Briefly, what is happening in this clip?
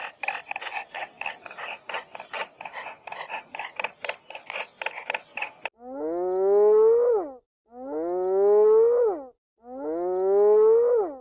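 Animal calls.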